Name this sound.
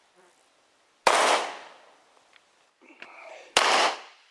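pistol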